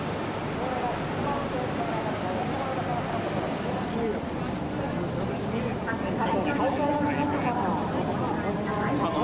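Mini excavators' diesel engines running with a steady hum as the buckets stir the pot, under indistinct speech that grows a little louder in the second half.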